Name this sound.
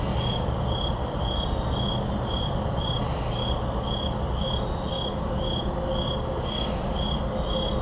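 cricket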